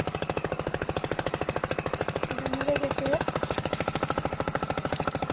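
A small engine running steadily nearby with a fast, even putter.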